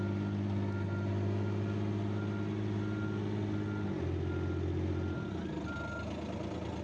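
Side-by-side utility vehicle's engine running as it backs up, its reverse alarm beeping about once every 0.7 s until a little after six seconds in. The engine note shifts about four seconds in.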